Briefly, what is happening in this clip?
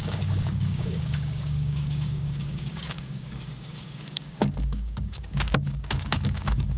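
A bass boat's trolling motor hums low and steady.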